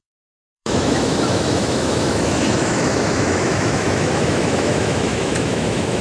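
Sea surf breaking on a beach, a steady rush of waves. The sound cuts out completely for a split second near the start, then resumes unchanged.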